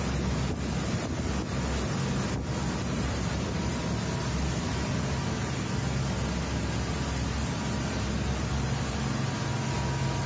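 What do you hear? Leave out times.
Twin inboard engines of a Tiara 3500 Express motor yacht running steadily at a 23-knot cruise, a constant low drone under the rush of wind and water along the hull.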